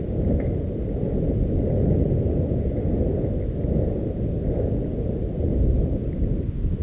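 Steady low rumble of wind buffeting a helmet-mounted camera's microphone, mixed with mountain-bike tyres rolling over a dirt trail, during a fast descent. A faint click comes about half a second in.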